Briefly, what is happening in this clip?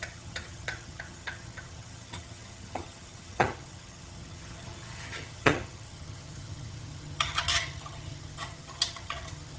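Metal engine parts and tools handled on a workbench: scattered clicks and clinks.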